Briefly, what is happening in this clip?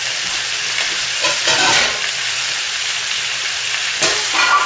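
Pork chops frying with chopped red onion in a non-stick pan.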